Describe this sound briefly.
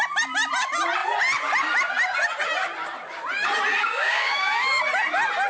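A group of people laughing together, many voices overlapping.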